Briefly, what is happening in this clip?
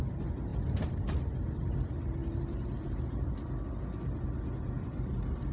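Car driving along a city street.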